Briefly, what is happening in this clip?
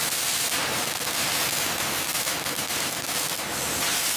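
A run of machine-shop sounds in several spliced segments.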